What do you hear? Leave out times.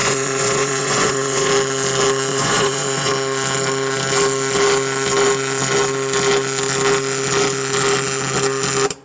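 MIG welding arc on an aluminum boat hull's outside-edge chine seam.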